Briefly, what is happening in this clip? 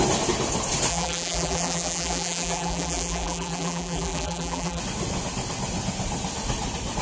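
Passenger train running, heard from its open doorway: a steady rumble of wheels on the track, with louder clacks at irregular moments.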